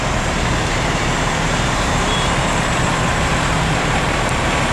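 Fire trucks' diesel engines running steadily, a loud, even engine hum with a wide hiss over it.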